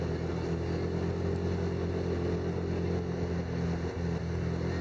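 ATV engine running steadily at cruising speed, its pitch holding level, over a steady rushing noise from the moving ride.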